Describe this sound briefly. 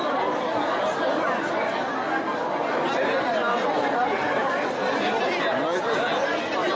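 Crowd of market shoppers and stallholders chattering: many overlapping voices, steady throughout, with no single voice standing out, under the roof of a large covered market hall.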